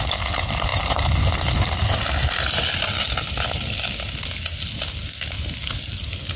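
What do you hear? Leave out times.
Fish deep-frying in a large pot of hot oil over a wood fire.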